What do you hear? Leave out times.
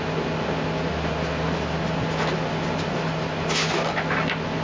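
Handling noise from assembling screwed MDF and plywood panels.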